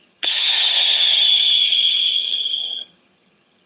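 A woman's long exhale pushed out through the teeth as a 'shh', emptying the lungs in a breathing exercise. It starts about half a second in, slowly fades and stops about three seconds in.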